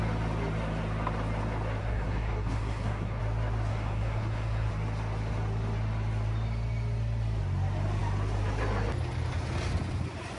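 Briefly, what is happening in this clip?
Heavy diesel earthmoving machine's engine running.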